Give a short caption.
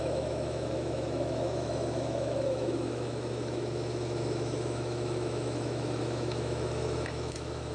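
Blender motor running steadily while blending a smoothie.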